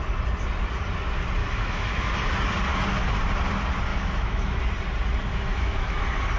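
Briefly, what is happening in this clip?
Road and traffic noise heard from a moving car: a steady low rumble of engine and tyres.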